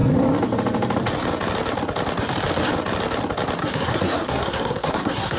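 Twin-turbo V8 of a 1400 hp 2003 Mustang Cobra at full throttle on a drag-strip launch, rising in pitch at the start as it pulls away, with a loud, rapid crackling rattle.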